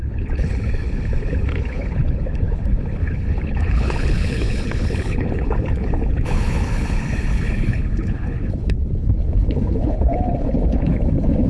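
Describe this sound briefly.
Underwater sound through a camera's housing.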